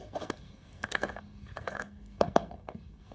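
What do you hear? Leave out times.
Small plastic toys and trinkets being handled and put into a plastic bowl: irregular light clicks, taps and rustling.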